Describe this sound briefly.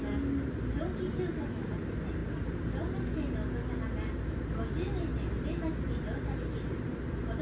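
Ride inside a Nishitetsu city bus: steady engine and road rumble with an on-and-off low drone, and indistinct passenger voices underneath.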